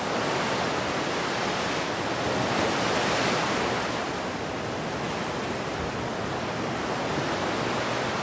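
A steady, even rushing noise like sea surf, swelling in over the first half-second and then holding level.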